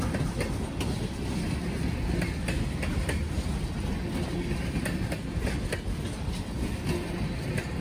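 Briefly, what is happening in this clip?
Freight train tank cars rolling past close by: a steady rumble of wheels on rail, with a quick irregular clatter of clacks from the wheels over the rail joints.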